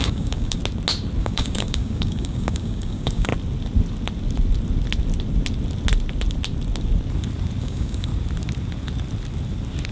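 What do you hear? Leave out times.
A large open campfire of piled dry branches burning, with a dense run of sharp crackles and pops.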